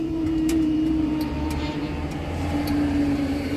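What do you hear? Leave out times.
Cars pulling away and driving slowly over a level crossing just after the barriers have lifted, over a steady hum that drifts slightly lower.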